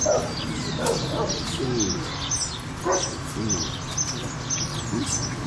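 Small birds chirping: many short, high, falling chirps repeating throughout, over a steady outdoor background.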